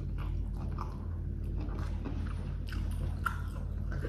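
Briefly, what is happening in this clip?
Close-miked chewing of a mouthful of rice and baby squid, with many small wet clicks and crackles, while fingers pick through the food on a banana leaf.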